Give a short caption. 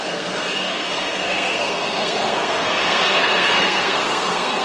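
Embraer E-99's twin Rolls-Royce AE 3007 turbofans running as the jet rolls past on the runway.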